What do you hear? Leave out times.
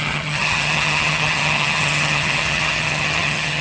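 Jet engines of a Citilink Airbus A320 at taxi power: a steady high whine over a low hum.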